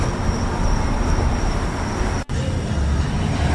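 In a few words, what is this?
car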